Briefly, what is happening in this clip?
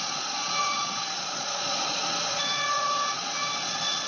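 CNC router spindle carving a relief pattern into a wooden board: a steady whine at several fixed pitches over the hiss of the bit cutting through the wood.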